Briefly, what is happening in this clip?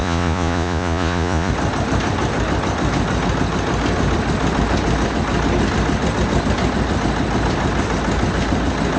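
Turbine-driven mill machinery running.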